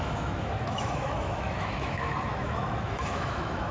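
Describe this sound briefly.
Badminton rally: a few sharp racket strikes on the shuttlecock.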